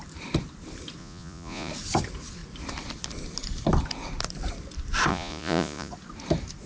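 Water slapping and knocking against the hull of a small boat: seven or so irregular knocks over a low, steady wash.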